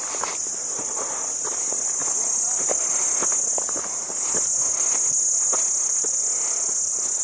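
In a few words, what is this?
insect chorus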